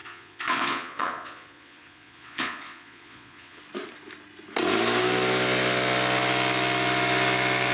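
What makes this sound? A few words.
air compressor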